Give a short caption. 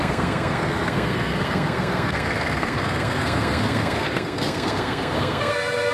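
Steady road traffic noise.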